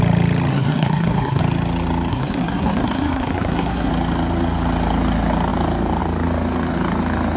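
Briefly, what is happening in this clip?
Helicopter coming in to land, its rotor and engine running loud and steady.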